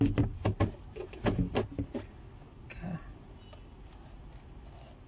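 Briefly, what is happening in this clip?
Handling noise from a pair of new Puma sneakers being turned over and held together.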